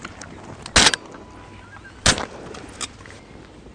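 Shotgun shots fired at geese overhead: two sharp blasts about a second and a half apart, each with a trailing echo, and a third right at the end.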